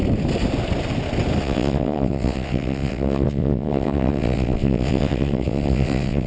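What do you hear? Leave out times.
Wind rushing over an action camera's microphone mixed with skis sliding over groomed snow in a fast downhill run.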